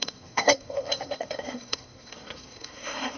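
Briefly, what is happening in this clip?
Wood fire crackling and popping in an open hearth under a steady sizzle of chicken grilling above the flames.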